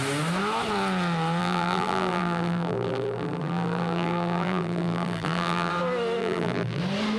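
Rally car engine driven hard through a bend, the revs climbing and dropping several times with throttle lifts and gear changes, then held fairly steady for a few seconds. Near the end the sound cuts to another rally car accelerating.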